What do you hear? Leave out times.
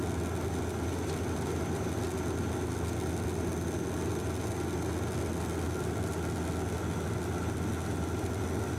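Airliner cabin noise during the descent to landing: the steady drone of the engines and airflow heard from inside the cabin, with a thin high whine held throughout.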